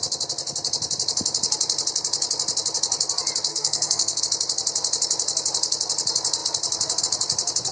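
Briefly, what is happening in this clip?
Steady, high-pitched chirring of night insects, such as crickets, with a low murmur of crowd voices underneath.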